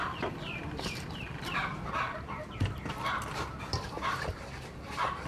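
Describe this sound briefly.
Chickens clucking.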